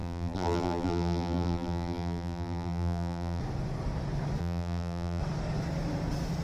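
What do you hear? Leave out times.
Heavy diesel engine running at a steady speed.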